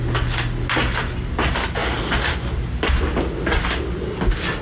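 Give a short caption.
Irregular soft clicks and knocks.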